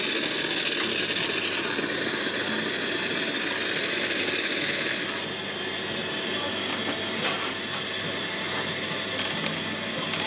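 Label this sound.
espresso machine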